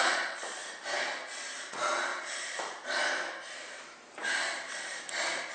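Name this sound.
breathing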